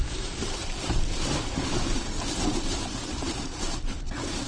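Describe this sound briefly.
Thin plastic bag around a football helmet crinkling and rustling continuously as hands pull the helmet out of its cardboard box.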